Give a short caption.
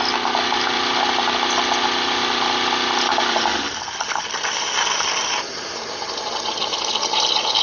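Braun Tassimo pod coffee machine brewing.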